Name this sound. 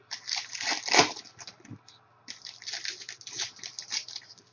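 card pack wrapper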